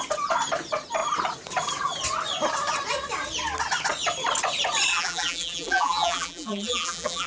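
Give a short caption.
Domestic chickens clucking and calling continuously, with many short calls overlapping.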